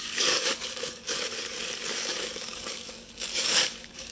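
Crumpled packing paper and bubble wrap crinkling and rustling as they are pulled off by hand, in irregular bursts, loudest about three and a half seconds in.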